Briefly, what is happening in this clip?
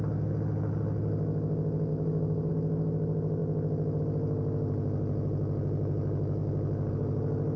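Subaru WRX turbocharged flat-four idling steadily and loudly through a straight-piped 3-inch exhaust: cattless downpipe, no mufflers and no resonator.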